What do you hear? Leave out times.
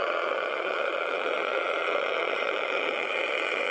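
Radio-controlled model construction machine running steadily.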